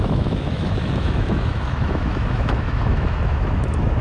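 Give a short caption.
A car driving along a road: a steady low rumble of tyre and road noise with engine, and wind buffeting the microphone.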